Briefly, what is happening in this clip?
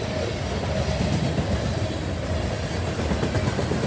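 Freight train of covered hopper cars rolling past, steel wheels clattering rhythmically over the rail joints.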